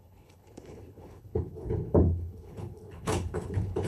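Irregular soft knocks and rustling scrapes starting about one and a half seconds in, with a few sharp clicks near the end.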